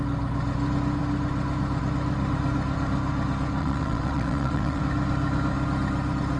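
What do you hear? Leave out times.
The tuned twin-turbo 3.8-litre V8 of a McLaren 650S, running loud.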